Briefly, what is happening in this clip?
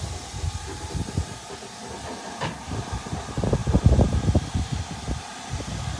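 Stationary LMS Jubilee class steam locomotive 45627 'Sierra Leone' hissing steadily from its open cylinder drain cocks.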